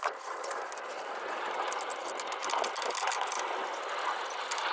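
Sandpaper rubbed by hand over a cast iron table saw top, a fine-grit final sanding pass: a dry scratchy rubbing, with a run of sharp ticks and scrapes about halfway through.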